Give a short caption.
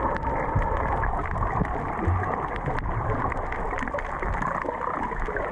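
Muffled underwater sound picked up by a camera held under the surface: a steady gurgling and swishing of water as the snorkeller swims, with a few low thumps of movement.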